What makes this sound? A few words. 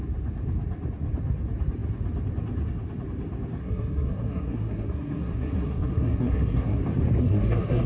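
steam train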